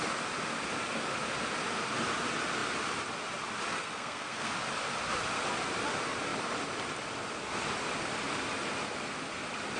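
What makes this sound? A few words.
waterfall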